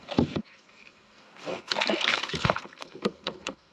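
A knock against the kayak, then about a second of splashing and sloshing as a white bass is dropped back into the river beside the kayak, followed by a few light clicks.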